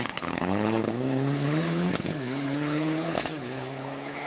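Mitsubishi Lancer Evolution IX rally car's turbocharged four-cylinder accelerating hard away from a corner, the engine note rising and dropping back through three upshifts. Sharp pops come at the gear changes, and the engine fades as the car pulls away.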